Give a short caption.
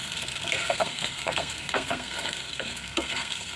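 Chopped onion and capsicum sautéing in oil in a non-stick kadhai, sizzling steadily while a spatula stirs and scrapes through them in a few quick strokes.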